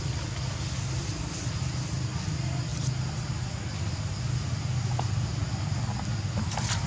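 Steady outdoor background: a constant low rumble under a thin high hiss, with a few light clicks or rustles near the end.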